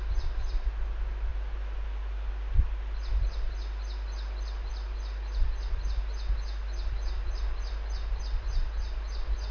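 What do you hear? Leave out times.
Rapid, evenly repeated high-pitched chirping in long trains that stop and start, over a steady low hum.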